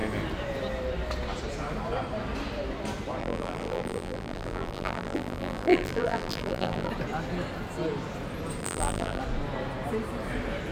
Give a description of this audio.
“Walk to outdoor market on Saturday one year later in the time of covid19” Soundwalk, Chapter CLXXII of Ascolto il tuo cuore, città. I listen to your heart, city. Saturday, May 15th, 2021. Walk in the open-door square market at Piazza Madama Cristina, district of San Salvario, Turin, one year and two months days after emergency disposition due to the epidemic of COVID19. Start at 11:57 a.m., end at h. 00:15 p.m. duration of recording 18’16”, As binaural recording is suggested headphones listening. The entire path is associated with a synchronized GPS track recorded in the (kml, gpx, kmz) files downloadable here: go to similar soundwalk, one year before: 78-Walk to outdoor market on Saturday